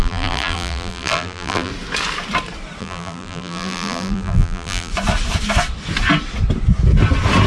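Rubbing and scraping of rubber against a steel wheel rim, with a few sharp knocks, as hands work inside a partly unseated tractor tyre.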